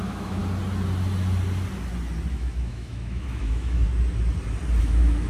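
Road traffic: a motor vehicle's engine hum, steady at first, then turning about one and a half seconds in into a deeper, uneven rumble that grows louder toward the end.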